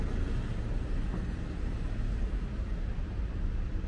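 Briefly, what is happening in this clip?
City street traffic.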